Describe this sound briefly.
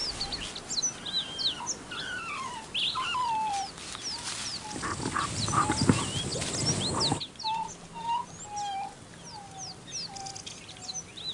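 Small birds chirping and calling repeatedly in the bush, many short high notes.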